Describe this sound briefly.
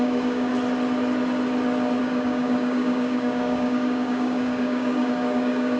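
Dell PowerEdge R710 server's cooling fans running steadily: a constant hum with one strong low tone and fainter overtones above it.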